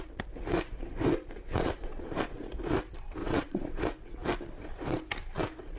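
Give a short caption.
Shaved ice mixed with milk powder being bitten and chewed close to a clip-on microphone.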